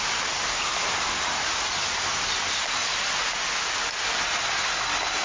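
Steady, even hiss of ambient noise with a few faint ticks.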